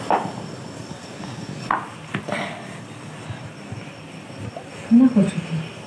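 A few sharp knocks in a quiet small room: one about a third of a second in, then two close together around two seconds in. A brief voice sounds near the end.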